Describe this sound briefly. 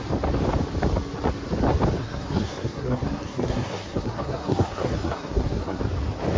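Wind buffeting the microphone and water rushing and splashing along the hull of a motorboat underway at sea, a steady loud rush that surges and eases.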